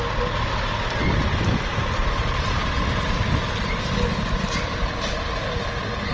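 Diesel engine of a box truck running while it backs up, with its backup alarm beeping.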